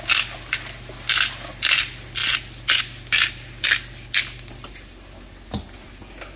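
Pepper grinder twisted over a skillet of gravy, about ten short grinding strokes roughly two a second, stopping about four and a half seconds in.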